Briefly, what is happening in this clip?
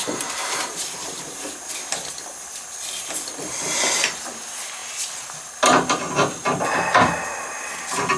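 Old shut-off valves on copper water lines being turned by hand to shut the water off, giving irregular scraping, creaking and sharp knocks.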